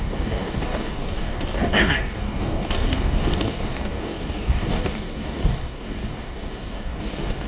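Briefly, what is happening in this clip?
Mountain bike rolling fast down a dirt singletrack: tyre and trail rumble with scattered knocks and rattles over bumps, and wind rushing over the helmet camera's microphone.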